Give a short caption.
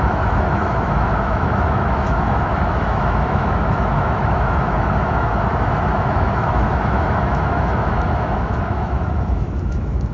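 Hokkaido Shinkansen bullet train at speed, heard from inside the passenger cabin. In the tunnel there is a loud, steady roar.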